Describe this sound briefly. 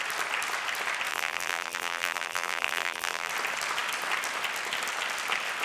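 Audience applauding.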